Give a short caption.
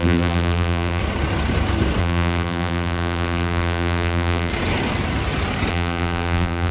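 Sonalika DI 750 tractor's diesel engine running steadily as it pulls a trolley loaded with soil.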